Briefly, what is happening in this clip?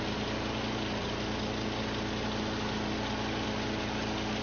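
Craftsman 522 two-stage snowblower's 5 hp Tecumseh Snow King engine running steadily after a cold start.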